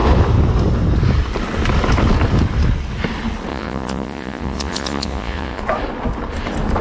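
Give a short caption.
Mountain bike descending a dirt trail: wind buffets the action camera's microphone over tyre and trail rumble.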